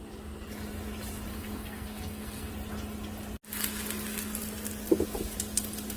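Food sizzling as it deep-fries in oil in a pan on a gas stove, starting about three and a half seconds in after a quiet hum, with a few light knocks of a utensil soon after.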